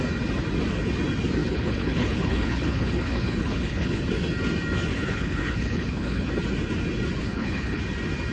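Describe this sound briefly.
Freight cars rolling past on the rails: a steady, loud rumble of wheels on track.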